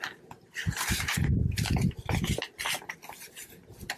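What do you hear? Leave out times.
Paper banknotes rustling and flicking as a stack of bills is fanned through and counted by hand, with crinkling of a plastic binder pocket.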